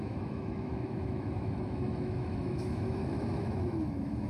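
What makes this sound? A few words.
garbage truck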